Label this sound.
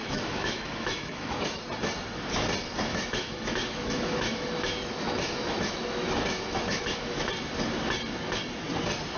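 electric train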